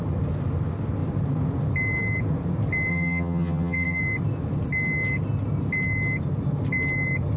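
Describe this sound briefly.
Engine and road noise inside the cabin of a 2010 Honda Odyssey minivan as it slows down, on a test of freshly installed front brake pads.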